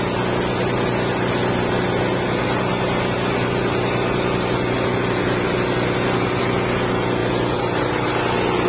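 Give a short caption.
Rice-husk grinding mill driven by a 6.5 HP petrol engine, running steadily at a constant speed.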